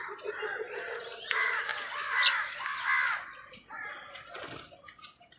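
A flock of house crows cawing, many calls overlapping, busiest and loudest in the middle.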